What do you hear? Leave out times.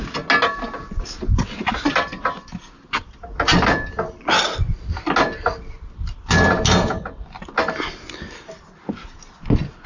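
Steel sawmill sawhead brackets knocking, clanking and scraping against each other as they are forced into position to line up their bolt holes. The knocks are irregular, and some leave a short metallic ring.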